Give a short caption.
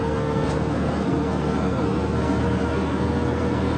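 Isuzu Elf NKR71 light truck's diesel engine running under way, heard from inside the cab together with road rumble.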